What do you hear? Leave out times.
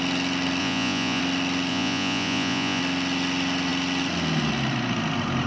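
Cummins B3.3 four-cylinder diesel engine running steadily.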